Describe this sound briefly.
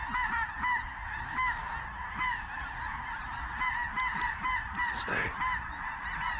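A large flock of geese calling high overhead: many overlapping honks and yelps run on without a break, with a few lower calls mixed in.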